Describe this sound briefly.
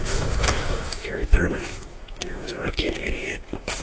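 1989 Donruss cardboard baseball cards being slid and flicked one by one through the hands: soft papery rustling, scrapes and small clicks.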